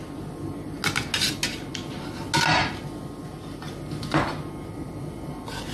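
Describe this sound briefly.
Serving utensil clinking and scraping against a ceramic dinner plate as pieces of steak and a potato are set down: several separate knocks and scrapes.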